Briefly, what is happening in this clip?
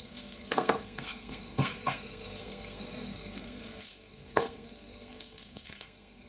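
Garlic being pulled apart and peeled by hand, its dry papery skin crackling and rustling in quick irregular bursts, with a few light knocks in between.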